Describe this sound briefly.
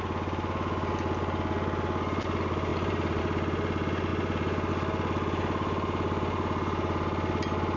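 The small engine of a Burro walk-behind forklift running steadily with a rapid, even beat.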